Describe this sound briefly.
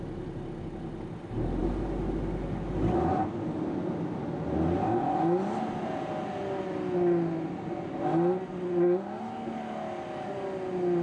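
The 2023 Land Rover Defender 130's 3.0-litre inline-six mild-hybrid engine heard at the tailpipe, cold-starting and settling to idle.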